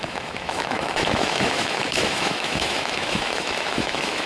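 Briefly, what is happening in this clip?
Steady heavy rain pattering on a camping tarp.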